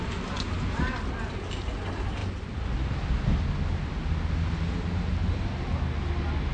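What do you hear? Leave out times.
Outdoor ambience on a wet street.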